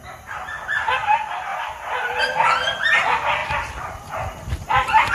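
Pig-hunting dogs yelping and barking in many short, high-pitched calls, sparse at first and busier from about two and a half seconds in.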